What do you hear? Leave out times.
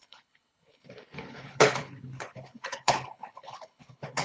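Hockey card box and packs being opened by hand: wrappers crinkling and tearing, with rustles and light clicks of cards and cardboard.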